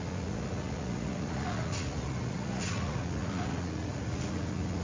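CNC machining centre milling cast-aluminium throttle bodies under flood coolant: a steady machine hum under the hiss of coolant spray, with two brief sharper hisses near the middle.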